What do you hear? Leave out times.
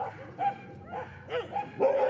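Dogs barking at each other in a confrontation.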